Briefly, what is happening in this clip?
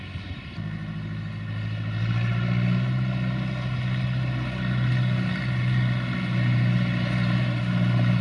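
John Deere 2040 tractor's four-cylinder diesel engine running under load as it pulls a loaded two-axle trailer past.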